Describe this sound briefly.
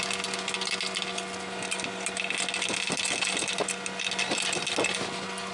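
Light, irregular clicks and rattles of injection-molded plastic printer parts and small hardware being handled and fitted together by hand, over a faint steady hum.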